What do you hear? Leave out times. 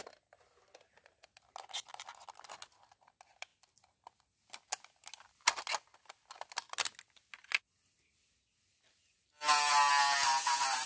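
A utility knife scoring and cutting through a thin plastic water bottle: irregular sharp clicks, crackles and short scrapes as the blade pierces and saws the plastic.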